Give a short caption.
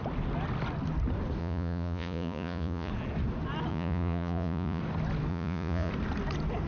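Boat moving across choppy lake water.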